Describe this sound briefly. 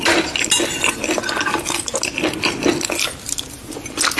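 A metal fork clinking and scraping against a plate in a run of short, sharp clicks.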